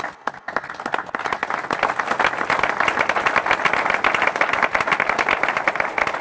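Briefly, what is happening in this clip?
A small crowd applauding.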